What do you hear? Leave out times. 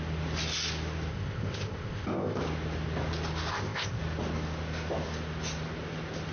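Scattered knocks, clicks and one heavier thud of steel truck parts being handled and set in place during assembly of an electric locomotive truck, over a steady low hum.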